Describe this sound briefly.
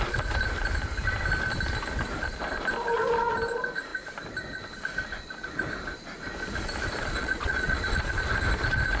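Mountain bike rolling fast over a rough dirt trail.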